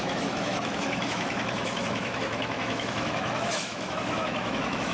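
Engine of a drum concrete mixer running steadily while it mixes concrete.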